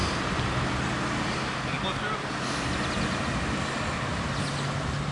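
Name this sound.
car engine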